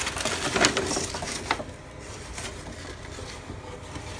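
Paper rustling and crinkling as paintings done on paper bags are handled, a run of short crackles in the first two seconds, then only a low room hum.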